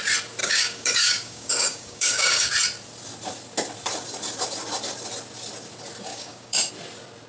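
Metal spoon scraping cooked dal out of a steel bowl into a steel kadai, several quick scrapes, then quieter stirring in the pan. A single sharp clack near the end.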